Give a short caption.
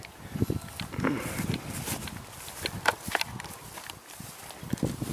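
A horse close to the microphone, sniffing and moving: irregular short knocks and scuffs with a few brief breathy snuffles.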